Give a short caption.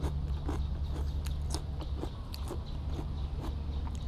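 Close-miked crunching and chewing of crisp raw vegetables: many small sharp crackles throughout.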